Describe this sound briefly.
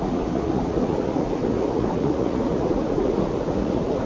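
Steady rushing of a mountain river close by.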